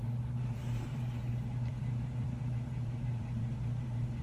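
Steady low hum, unchanging throughout.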